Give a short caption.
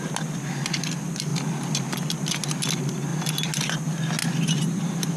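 Climbing carabiners and quickdraws clinking and jangling.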